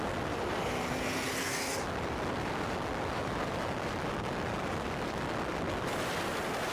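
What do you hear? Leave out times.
Steady rush of wind on the microphone mixed with tyre and road noise from cars travelling at highway speed.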